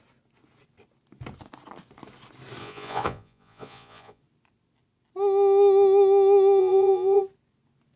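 Cardboard box lid scraping and rustling as it is worked off a tablet box. Then a voice hums one steady, loud note for about two seconds, starting and stopping abruptly as the tablet is revealed.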